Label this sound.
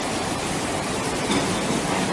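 room noise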